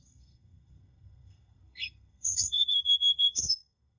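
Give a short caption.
Hill blue flycatcher (tledekan gunung) singing.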